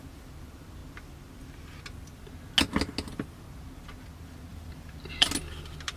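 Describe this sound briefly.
Small hard clicks and clinks from handling a glass bottle of liquid plastic cement with its brush cap and a plastic kit fuselage.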